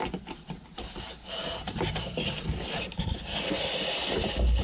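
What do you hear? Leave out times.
Irregular knocks, clatters and scraping from hands-on fitting work.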